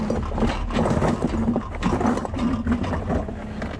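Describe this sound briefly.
Diesel engine of an IHI IS30GX mini excavator running steadily with a constant hum.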